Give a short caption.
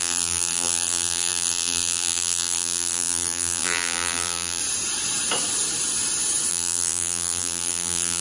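Oxy-fuel cutting torch on a CNC cutting machine burning through thick steel plate: a steady high hiss of the cutting flame and oxygen jet.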